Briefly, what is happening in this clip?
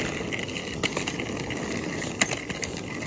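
Rustling, rumbling handling noise on a camera microphone, with scattered sharp clicks, over a faint steady chirring of night insects.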